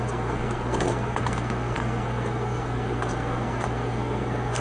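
Multimeter test probe tips tapping and scraping on transistor leads and solder joints of a circuit board: scattered small clicks, several a few seconds apart, over a steady low hum.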